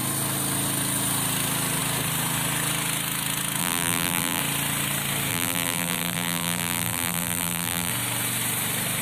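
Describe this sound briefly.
Remote-control orchard sprayer running steadily: an engine hum under a continuous airy rush as it blows out pesticide mist.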